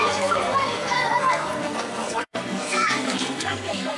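Indistinct chatter of a crowd of adults and children talking and calling, with a sudden brief dropout about halfway through where the sound cuts.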